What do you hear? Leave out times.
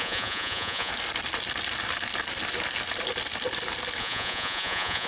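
Hot oil sizzling and crackling as egg-roll-wrapped shrimp tempura rolls deep-fry in a saucepan. The crackle starts faint and grows louder as more rolls go into the oil.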